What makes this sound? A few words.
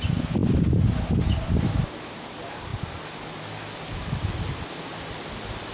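wind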